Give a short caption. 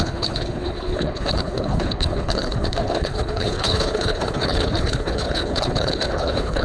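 Riding on a custom dual-motor 48 V electric scooter: wind buffets the microphone over a steady rumble of tyres on tarmac, with a faint motor whine that slowly rises in pitch as the scooter picks up speed, and scattered knocks from bumps in the road.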